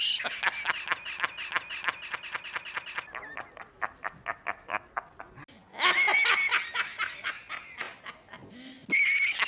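A man laughing: three times, a high held shriek breaks into a rapid run of short 'ha' pulses, about eight a second, which trail off. The last two bursts come about five and a half and nine seconds in.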